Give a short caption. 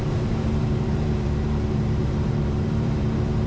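Cabin noise of a Tecnam P2006T in flight: its twin Rotax 912 four-cylinder engines and propellers droning steadily, with one higher tone in the drone fading in and out.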